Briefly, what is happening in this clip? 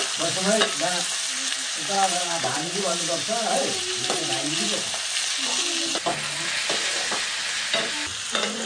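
A metal ladle stirring and scraping sliced vegetables and pork as they fry in oil in a karahi, over a steady sizzle.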